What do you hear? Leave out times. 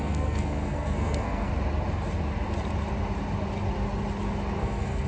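Steady low rumble of motor vehicle engines and road traffic, with a constant hum.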